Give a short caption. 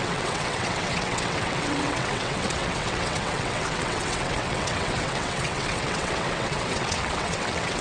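Steady rain falling into a shallow puddle on wet ground, drops splashing on the water surface in a dense, even hiss. A few brief low rumbles rise and fade along the way.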